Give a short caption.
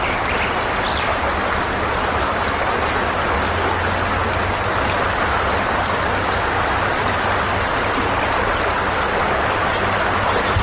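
Steady rush of water along a pebbly shore.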